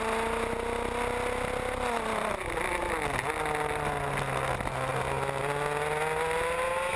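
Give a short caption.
IAME two-stroke kart engine heard onboard at race pace.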